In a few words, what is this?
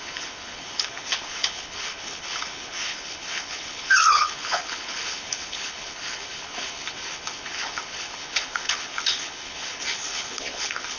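puppy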